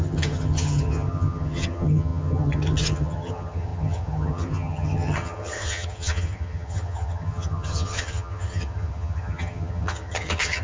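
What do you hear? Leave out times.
Soursop leaves being plucked by hand from the branch: irregular rustling and sharp little snaps as the leaf stalks break off.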